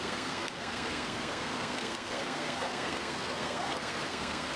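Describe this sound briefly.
Heavy thunderstorm rain pouring steadily, a dense even hiss of the downpour on pavement and foliage.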